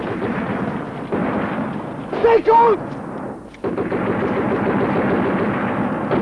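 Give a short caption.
Film battle soundtrack of continuous rifle and machine-gun fire with heavier detonations, dense and unbroken except for short lulls.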